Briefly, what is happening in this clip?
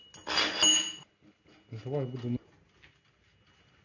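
Electric hoist running under load as a quarter-ton granite blank is lifted, over a steady workshop din; it is louder.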